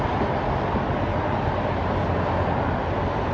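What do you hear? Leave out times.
Steady traffic noise from a rain-wet highway: tyres hissing on the wet road, mixed with rain, as one even hiss with no breaks.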